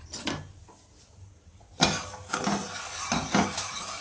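A metal spoon stirring sugar and water in a stainless steel pot, scraping the undissolved sugar grains against the bottom in repeated strokes from about two seconds in, after a couple of light knocks. This is sugar being dissolved at the start of making sugar syrup.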